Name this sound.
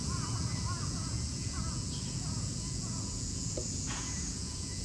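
cat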